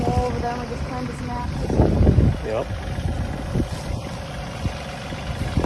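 Wind buffeting the phone's microphone in an open field: a low, uneven rumble with a stronger surge about one and a half seconds in.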